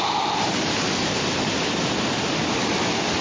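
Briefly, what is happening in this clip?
Steady wind rushing over the microphone and across the open lake.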